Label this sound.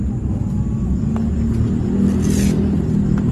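dog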